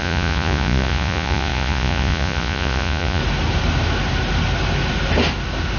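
Rubber-tyred Paris Métro Line 1 train running at speed: a steady rumble with a thin steady whine, and a few sharp knocks near the end.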